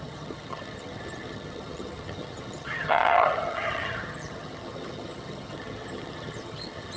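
Roe deer barking: one loud, short, hoarse bark about two and a half seconds in, and a fainter bark near the end. This is the alarm bark that hunters call 'Schrecken'.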